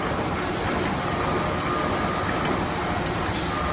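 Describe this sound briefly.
Automatic band saw toilet-tissue roll cutting machine running, with its band saw and conveyor making a loud, steady mechanical noise.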